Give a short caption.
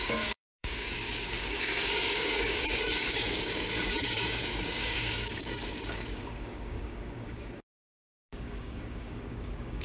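Grated carrot and green pepper frying in a stainless steel pot, stirred with a wooden spoon.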